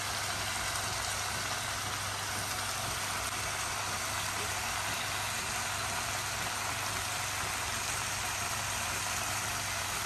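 Steady sizzling hiss of curry frying in a pan, with no stirring, over a low steady hum.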